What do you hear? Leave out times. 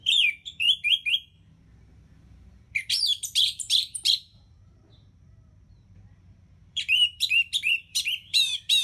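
Orange-headed thrush singing in loud phrases of rapid, repeated high notes.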